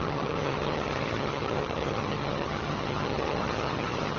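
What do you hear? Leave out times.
Heavy rain falling steadily, an even hiss.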